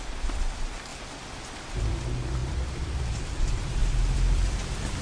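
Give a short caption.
Heavy rain with thunder.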